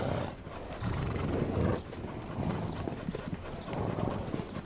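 Lipizzaner horses' hooves clopping, many irregular hoofbeats overlapping.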